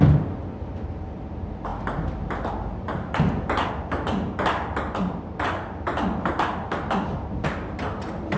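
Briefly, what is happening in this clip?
Table tennis rally: the ball clicks sharply in quick succession off bats faced with Tibhar Hybrid MK rubber and off the table.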